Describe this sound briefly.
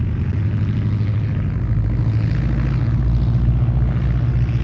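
Propeller aircraft engine droning steadily in flight, with a rushing airy noise that swells a little as it goes.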